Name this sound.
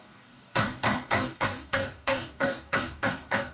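hammer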